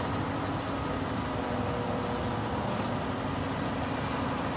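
Kato 20-ton mobile crane's diesel engine running steadily under load, driving the hydraulics while a vehicle hangs from the hoist, with a steady low hum over the engine noise.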